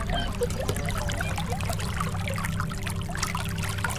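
Water trickling and lapping around a boat, many small quick gurgles, over a steady low rumble and a faint steady hum.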